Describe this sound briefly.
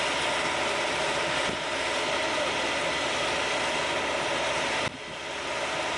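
Caterpillar M315 wheeled excavator working, its diesel engine running under load with a steady hydraulic whine while it loads a tipper truck. Occasional sharp clanks and knocks of the bucket and dropped rubble come through the engine sound.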